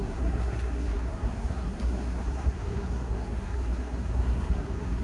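Double-decker bus heard from inside its upper deck while driving: a steady low engine and road rumble with an even hum over it.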